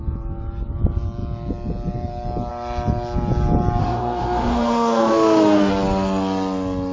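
Engine and propeller of a 35%-scale Sbach radio-controlled aerobatic model plane in a flyby. The drone grows louder to a peak about five seconds in, its pitch drops as the plane passes, and then it fades.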